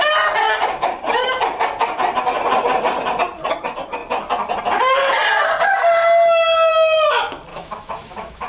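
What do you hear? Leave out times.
A flock of New Hampshire chickens clucking.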